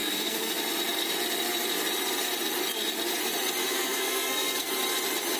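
Electric mixer-grinder running loudly and steadily, its motor blending cooked horse gram with a little of its cooking water into a paste.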